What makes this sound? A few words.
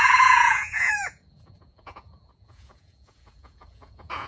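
rooster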